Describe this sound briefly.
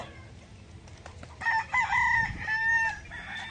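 Gamecock roosters crowing, several long crows one after another.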